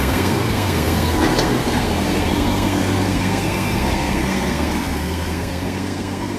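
Diesel engine of a JCB backhoe loader running steadily while it works a garbage heap, a low drone that slowly fades toward the end.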